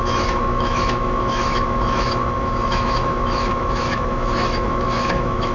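Wire hand brush scrubbed back and forth across an aluminum plate, about two to three scratchy strokes a second, taking off the oxide layer before welding. A steady hum runs underneath.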